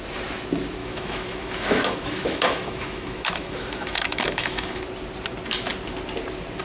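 Scattered light clicks and taps in a quiet room with a faint steady hum, the taps bunching together about two to four seconds in.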